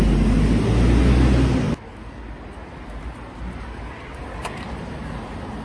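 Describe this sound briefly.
City street traffic noise.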